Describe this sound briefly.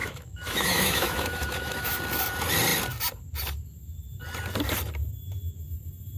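Small brushed 180-size electric motor and stock plastic gearbox of a WPL RC crawler whining as it drives. It runs in short stop-start bursts with the throttle.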